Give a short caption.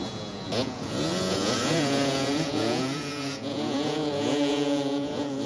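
Several motoball motorcycles running and revving, their engines rising and falling in pitch.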